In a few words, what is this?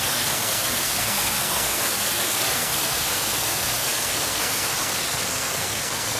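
waterfall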